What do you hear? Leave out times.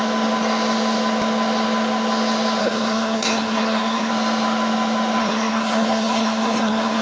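Milling machine spindle running steadily with a steady hum while a 5 mm carbide end mill slowly bores out a sheared cam chain tensioner bolt.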